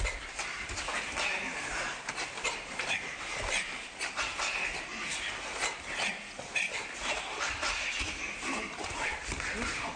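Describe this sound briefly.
A group karate training session in a large hall: many short thuds and knocks from bare feet striking and sliding on the mats, under a steady spread of indistinct voices and shouts.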